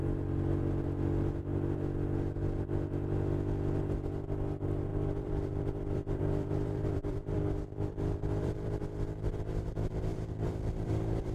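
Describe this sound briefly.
Chinese GY6 150cc scooter's single-cylinder four-stroke engine running steadily at cruising speed, with wind rush on the microphone.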